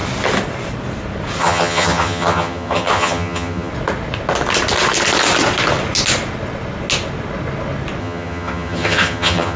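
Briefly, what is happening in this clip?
Glossy plastic furikake packet being handled.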